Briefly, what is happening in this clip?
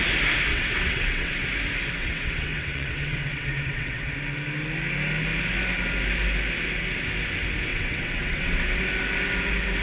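Snowmobile engine running under way, with a steady rushing hiss of wind and track noise.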